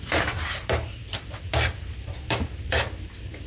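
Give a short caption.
Scattered sharp clicks and knocks of kitchen utensils being handled.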